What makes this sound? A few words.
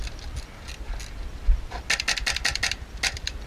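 airsoft gun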